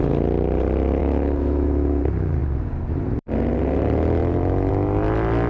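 Royal Enfield Continental GT 650 parallel-twin with an aftermarket exhaust, accelerating through the gears. The pitch climbs, drops at a gear change about two seconds in, breaks off for an instant a second later, then climbs again.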